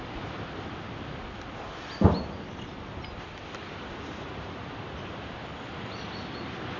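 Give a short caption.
Steady outdoor background hiss while a grey squirrel is skinned by hand on a flat stone, with a few brief clicks and clinks of handling.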